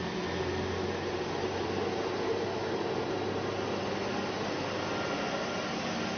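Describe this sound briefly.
SA136 diesel multiple unit pulling out of the station: its diesel engine hums under power over wheel-on-rail running noise.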